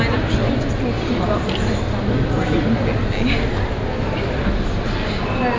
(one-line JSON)
{"title": "Oxford Brookes University - Headington Campus, Gipsy Lane, Oxford - forum ambience", "date": "2014-03-11 16:40:00", "description": "walking in the forum cafe at Oxford Bookes University campus.\n(Sony PCM D50, OKM2)", "latitude": "51.75", "longitude": "-1.23", "altitude": "102", "timezone": "Europe/London"}